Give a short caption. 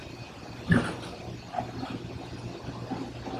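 Low steady hum of aquarium pumps and filtration equipment.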